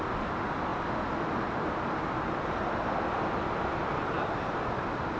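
Steady outdoor traffic background noise: an even, unbroken hum and rush.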